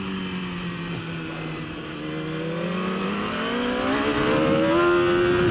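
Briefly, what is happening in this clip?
BMW S1000RR superbike's 999cc inline-four engine at racing speed. The revs climb to a high, loud scream, broken by two quick upshifts.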